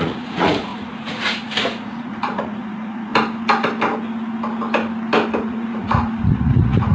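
Irregular light clicks and knocks, like objects being handled, over a steady low hum, with a cluster of heavier low knocks and rumbling about six seconds in.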